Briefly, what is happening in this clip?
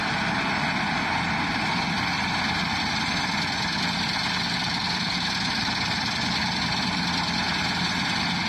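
New Holland 8070 combine harvester's diesel engine and machinery running steadily while it cuts and threshes standing wheat, an even, unbroken noise with no change in pace.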